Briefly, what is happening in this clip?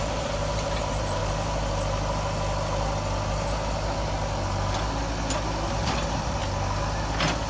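Diesel engine of a JCB 3DX backhoe loader running steadily.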